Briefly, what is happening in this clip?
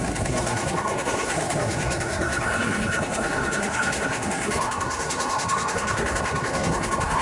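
Ffestiniog Railway narrow-gauge steam train running, a loud steady noise of the train on the rails.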